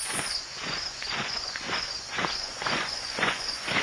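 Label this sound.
footsteps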